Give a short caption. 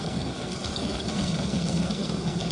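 Motorised Lego train running along plastic track: the small electric motor whirs steadily, its pitch wavering, with two sharp clicks.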